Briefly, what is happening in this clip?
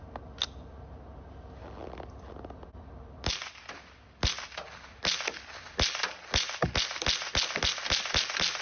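Winchester Model 74 .22 LR semi-automatic rifle fired in a rapid string.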